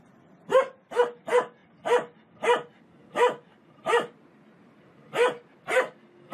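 A dog barking ten times in a steady series, with a short pause after the seventh bark.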